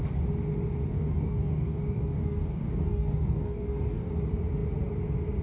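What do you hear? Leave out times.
Cabin noise of an Airbus A340-500 taxiing, heard inside the cabin over the wing: a steady low rumble with a constant hum from its four Rolls-Royce Trent 500 engines at low taxi thrust.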